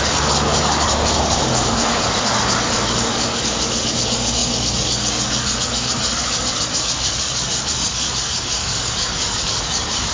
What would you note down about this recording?
Cicadas and traffic sound, The weather is very hot, Zoom H2n MS +XY